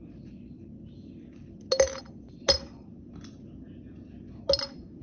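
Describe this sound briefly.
Ice cubes dropped into a glass jar, a few sharp clinks on the glass.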